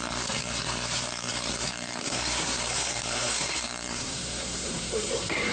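Steady low electrical hum with faint hiss and a few faint clicks: the dead air of an old broadcast tape between segments.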